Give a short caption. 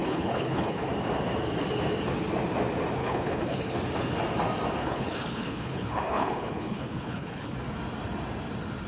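New York City subway trains in an underground station. A departing train runs with a steady rumble of wheels on rail and high whining tones that step up and down in pitch.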